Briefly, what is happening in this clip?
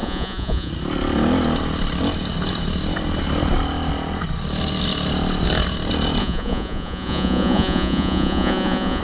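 Enduro dirt bike engine running off-road, its revs rising and falling as the rider throttles up the rough trail, heard from an onboard camera.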